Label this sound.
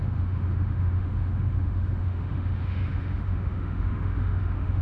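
engine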